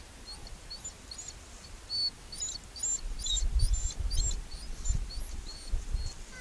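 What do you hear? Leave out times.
Small birds chirping in many short, high calls, some sliding down in pitch, over a steady low wind rumble on the microphone.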